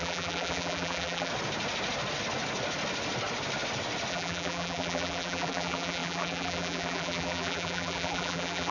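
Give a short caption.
Cassiterite sand separating plant machinery running: a loud, steady, unbroken mechanical din with a constant hiss, unchanging throughout.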